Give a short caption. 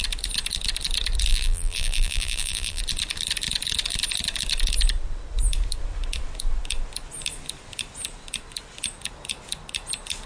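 Typing on a small ortholinear keyboard with Kailh Choc low-profile keyswitches: two fast runs of key presses.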